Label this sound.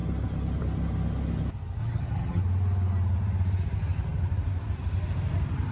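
auto-rickshaw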